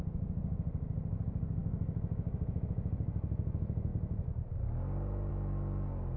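An engine idling close by with a fast, even pulse. About four and a half seconds in, a second engine with a steady low pitch rises over it for about a second and a half, then fades.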